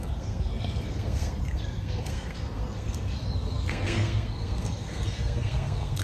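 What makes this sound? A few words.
nut shells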